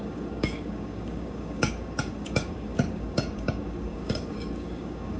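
A metal fork clinking and scraping against a plate while food is scooped up, about eight light, separate clinks.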